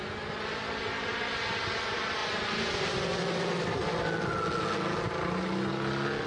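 Engine and propeller of a 33% scale Krill Su-29 radio-controlled aerobatic model plane flying overhead, a continuous drone whose pitch rises and falls as the plane manoeuvres. It grows louder toward the middle as the plane comes closer.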